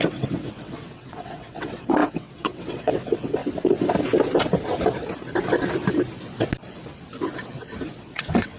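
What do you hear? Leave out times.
Knocks and clatter of metal hardware and painted parts being handled and fitted together on a wooden workbench.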